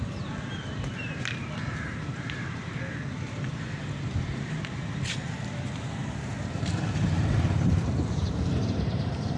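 Outdoor street background noise with faint distant voices and a few sharp clicks.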